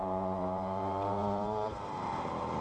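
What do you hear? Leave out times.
Blaze 49cc two-stroke scooter engine running at high revs with wind noise on the microphone. Its pitch climbs steadily, holds high.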